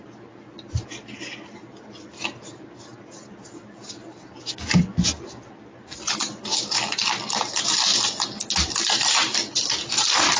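Light clicks of trading cards being handled, with one soft knock about four and a half seconds in. Then the loud crinkling and tearing of a baseball-card pack wrapper being ripped open.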